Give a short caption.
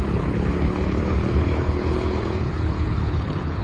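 Street traffic: a steady low rumble.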